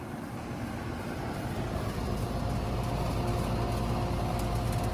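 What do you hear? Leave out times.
Residential central air conditioner outdoor condensing units running: a steady compressor hum under the rush of the condenser fan.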